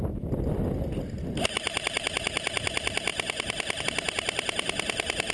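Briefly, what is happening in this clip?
Airsoft rifle firing on full auto in two long bursts, a fast, even rattle of shots.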